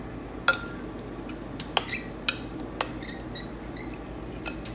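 Irregular clinks and taps of kitchenware, each with a short ring, as marinated tempeh pieces are laid out by hand on parchment-lined metal baking sheets from a glass bowl. The clinks come about eight times, the loudest about two seconds in.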